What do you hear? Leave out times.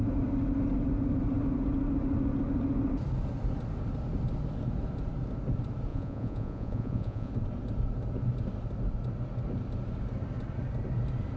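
Steady vehicle road noise on a wet, icy highway: low engine and tyre rumble.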